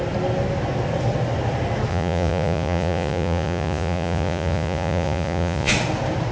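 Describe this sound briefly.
Model train running along its track.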